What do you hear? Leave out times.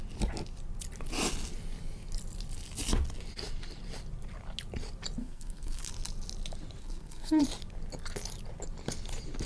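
Close-miked chewing and crunching of a mouthful of raw salad (greens, apple, cucumber, noodles), in irregular crisp bites.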